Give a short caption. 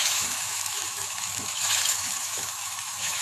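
Creamy chicken karahi sauce sizzling and bubbling in a pan over a raised flame as its liquid cooks down, a steady hiss with faint crackles.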